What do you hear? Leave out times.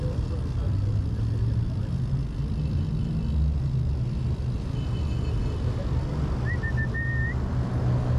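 Riding noise from a BMX bike on paved city streets: a steady low rumble of wind and tyres, with road traffic and people's voices in the background.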